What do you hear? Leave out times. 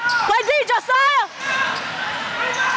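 Indoor basketball game sounds.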